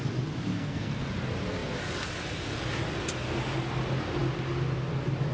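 Dirt-track race car engines running in a steady low drone, heard under the rushing and jostling noise of a microphone carried at a run.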